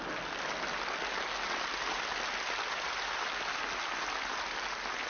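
Studio audience applauding, steady clapping throughout.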